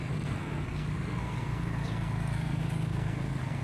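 Street ambience dominated by a steady low engine hum from traffic, with a few faint short high chirps.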